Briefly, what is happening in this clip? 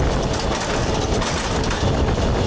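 Mechanical bolt-heading forging press running continuously while hot steel blanks are fed into it, a dense steady metallic clatter.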